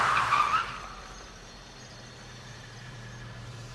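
Car tyres skidding with a squeal, cutting off about a second in and leaving a low steady hum.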